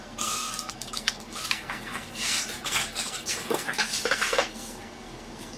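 Rummaging through trading-card supplies: plastic card sleeves and holders rustling and clattering in a busy run of short handling noises that stops about four and a half seconds in.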